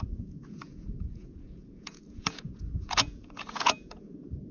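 Sharp metallic clicks and clacks from handling a Tikka T3X bolt-action rifle, several short ones spread through, the loudest about three seconds in and a quick cluster just before four seconds.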